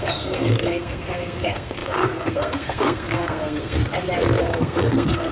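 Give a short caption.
Small metallic clicks and light scrapes from a screwdriver backing a screw out of a radio's metal dial-glass frame, with a few sharper clicks scattered through. A faint voice carries on underneath.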